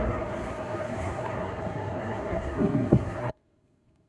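Outdoor parking-lot ambience from video footage: a steady rush of background noise with a constant mid-pitched hum. It cuts off abruptly about three and a half seconds in.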